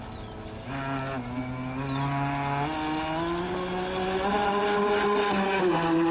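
Electric drive motor of an RC model motor yacht (Thunder Tiger Atlantic Motor Yacht) whining under throttle as the boat runs on the water. The whine steps up in pitch a little over half a second in and again about two and a half seconds in, and grows louder as the boat comes toward the camera.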